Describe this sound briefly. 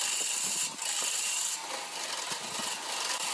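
Wood lathe spinning a glued-up blank of bamboo chopsticks and epoxy resin while a hand-held turning tool cuts into it.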